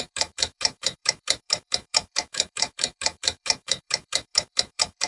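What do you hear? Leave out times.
Clock-style ticking of a countdown timer: sharp, even ticks in an unbroken steady rhythm.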